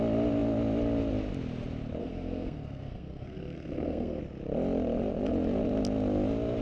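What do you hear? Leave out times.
KTM off-road motorcycle engine revving hard in repeated surges, the pitch rising and falling as the throttle opens and closes, ridden through mud.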